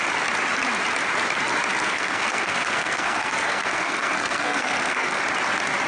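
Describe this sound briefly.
Audience applauding steadily without a break, with a few voices heard over the clapping.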